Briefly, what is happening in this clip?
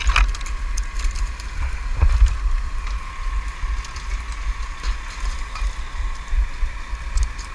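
Wind rumbling on a helmet-camera microphone high up on a crane hook, over a faint steady machine hum.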